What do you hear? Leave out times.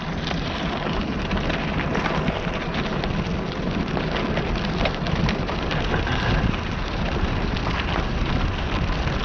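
Bicycle tyres, pumped to 60 psi, rolling over a gravel path: a steady crackling rush of small stones with many tiny clicks, over a low rumble of wind on the camera.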